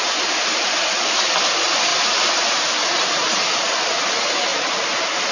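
Steady, even outdoor background hiss with no clear bird calls.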